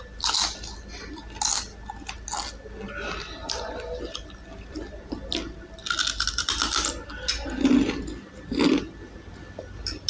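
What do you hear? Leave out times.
Crisp fried papads, puffed sabudana papad and aloo papad, crunching as they are bitten and chewed, in irregular sharp crunches with quieter chewing between them.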